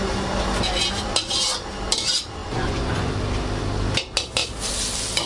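A metal ladle clinks and scrapes against a steel wok several times over a steady low hum. Near the end, beaten egg hits the hot oil and sizzles.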